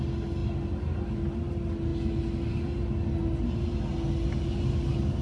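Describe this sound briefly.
Cat 312E excavator's diesel engine and hydraulics running steadily under working load, heard from inside the cab: a low rumble with a steady, even tone on top.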